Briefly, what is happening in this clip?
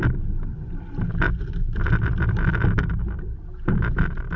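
A kayak paddled across choppy water: wind buffets the microphone while water rushes and splashes along the hull.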